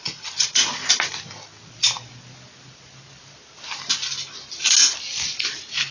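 Pages of a paper album photobook being handled and turned: short rustles and crackles of paper in a few clusters, the loudest about four and a half seconds in.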